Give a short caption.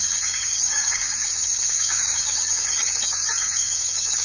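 A large swarm of bats in flight calling together, a steady high-pitched chorus of many squeaks that blends into a hiss.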